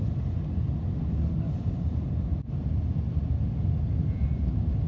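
Road noise inside a moving car's cabin: a steady low rumble of tyres and engine, dipping for an instant about two and a half seconds in.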